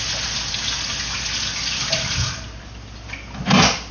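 Kitchen tap running for a little over two seconds, then turned off. One sharp knock follows near the end.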